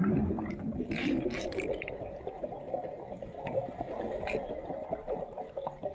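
Muffled pool water heard underwater, with scattered bubbly clicks and pops, slowly growing quieter.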